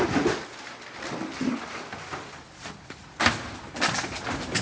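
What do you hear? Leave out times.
Plastic bags, paper and cardboard rustling and crackling as hoarded trash is handled and sorted by hand, with many short crackles and knocks.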